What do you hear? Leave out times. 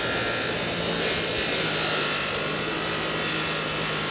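Bench grinder's wire wheel running steadily.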